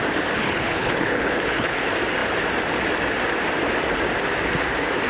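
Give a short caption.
Water rushing steadily over a small concrete weir and churning in the pool below.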